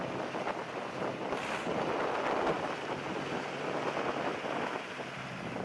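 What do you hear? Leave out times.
Diesel engines of Deutz tractors running hard under load as they churn through deep mud, surging louder and easing off several times.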